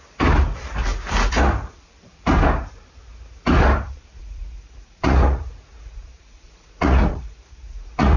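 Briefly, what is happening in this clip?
Slow, heavy footsteps on old floorboards.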